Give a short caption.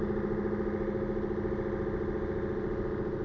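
Engine of a Mercedes-Benz O405 N2 city bus running steadily.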